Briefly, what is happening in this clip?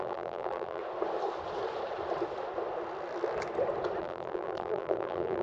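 Steady wash of lapping water.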